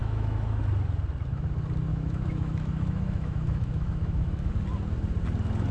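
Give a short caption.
Small motorcycle engine running steadily while ridden along a rough dirt track, its low note rising and falling with the throttle, over a rumble of wind on the microphone.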